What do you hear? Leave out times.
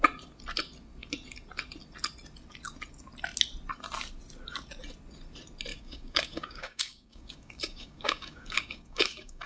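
Close-miked chewing of a soft pink-iced sprinkle doughnut.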